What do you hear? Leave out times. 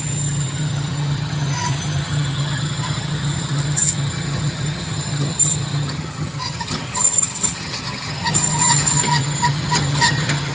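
Passenger coaches rolling past at low speed, their wheels clicking over rail joints, over the steady low drone of the diesel-electric locomotive hauling them.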